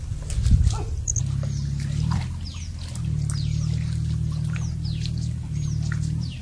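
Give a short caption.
Small birds chirping: many short, high calls scattered throughout, over a steady low hum.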